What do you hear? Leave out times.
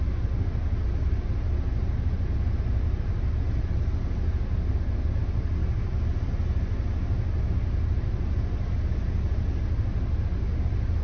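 Volvo B9TL double-decker bus's 9-litre diesel engine idling with a steady low rumble, heard from inside the bus while it stands in traffic.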